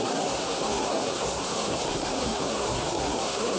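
Steady, even rush of river water pouring through a weir hatch into the pool below.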